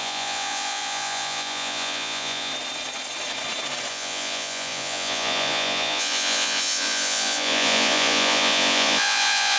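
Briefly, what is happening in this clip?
Band saw running, its blade cutting through wooden blocks in a series of cuts with brief pauses between them.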